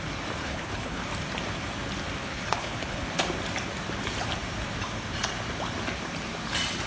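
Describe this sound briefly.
A crowd of koi churning the pond surface: steady splashing and lapping water, with a few sharp smacks as fish break the surface.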